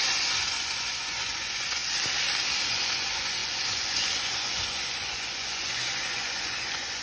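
Strips of marinated steak sizzling steadily in a hot stainless steel skillet with garlic and onion as each piece is laid in.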